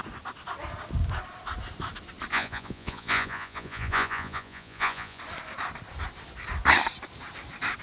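A German Shepherd panting in quick, uneven breaths, about two a second: a dog worked up and excited during heelwork.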